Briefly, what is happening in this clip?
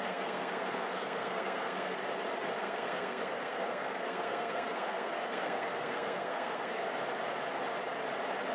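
Metal lathe running steadily, its chuck spinning while the cutter turns a cone on a lathe centre clamped in the jaws.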